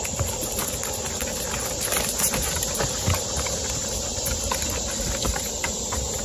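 Footsteps of a walker and two dogs on a wooden boardwalk: a run of irregular knocks and clicks from shoes and paws on the planks.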